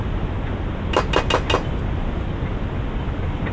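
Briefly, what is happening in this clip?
Spatula knocking against a mixing bowl.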